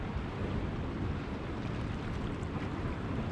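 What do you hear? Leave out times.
Steady rush of churning, turbulent water, with wind buffeting the microphone.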